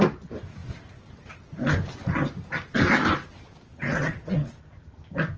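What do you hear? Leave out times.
Two wire fox terrier puppies play-fighting, growling in short bursts.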